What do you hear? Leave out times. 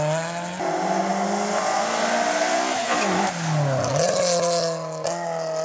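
Hill-climb race car engines revving hard, the pitch climbing and dropping back again and again through gear changes.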